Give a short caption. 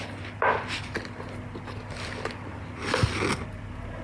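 Light clicks and taps of earrings being set down into the trays of a tiered jewelry box, with faint handling rustle between them. A handful of sharper taps are spread through.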